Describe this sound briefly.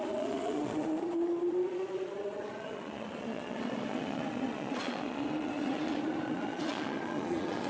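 London Underground 1996 Stock Jubilee line train pulling out of the platform, its traction motors whining in several tones that rise in pitch as it accelerates away.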